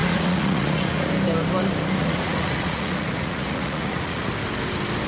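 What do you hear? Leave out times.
Road traffic noise in slow, congested city traffic: motorcycle and car engines running at low speed.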